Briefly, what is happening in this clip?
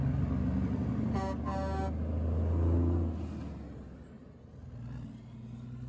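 Semi-truck air horns blowing over heavy diesel engine and traffic rumble.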